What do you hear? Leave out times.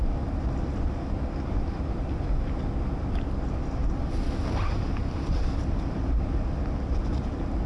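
Wind buffeting the microphone: a steady low rumble with gusts.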